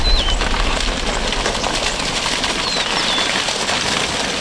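Small birds chirping in short rising-and-falling notes over a loud rushing, crackling noise with a low rumble; the noise sets in suddenly and slowly fades.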